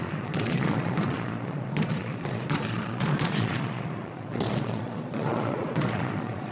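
Basketball bouncing on a gym floor as a player dribbles and shoots, a string of sharp, irregularly spaced bounces echoing in a large gymnasium.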